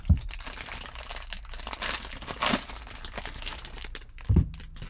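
Foil card-pack wrapper being torn open and crinkled by hand as the cards are pulled out. Two short dull knocks come through it, one just after the start and a louder one near the end.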